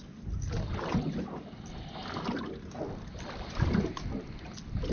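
Wind rumbling unevenly on the microphone, with water lapping and splashing against a fishing boat.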